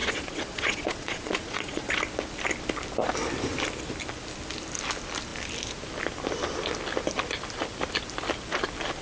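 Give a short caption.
Close-microphone eating sounds of a person biting and chewing a pork-belly-wrapped rice ball (nikumaki onigiri): a steady run of small wet mouth clicks and soft chewing, with a few louder bites.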